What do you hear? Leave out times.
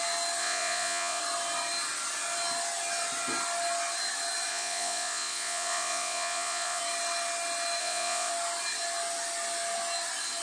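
Electric paint sprayer's motor running steadily with a hissing whine.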